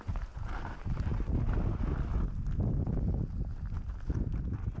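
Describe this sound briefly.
Mountain bike descending a steep, loose, stony trail: tyres crunching over gravel and stones with frequent knocks and rattles from the bike, under heavy wind buffeting on a helmet-mounted microphone.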